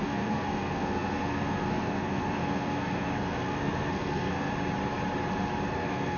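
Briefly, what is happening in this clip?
Heavy diesel engine of construction machinery idling steadily, with a constant whine over it.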